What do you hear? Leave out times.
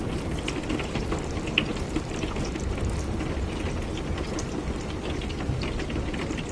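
Steady rain, a dense rush with a deep low rumble, sprinkled with short sharp ticks of single drops.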